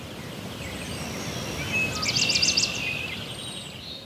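Outdoor ambience with a bird calling: a rapid, high trill about two seconds in, with a few shorter chirps around it, over a steady hiss that swells and then fades.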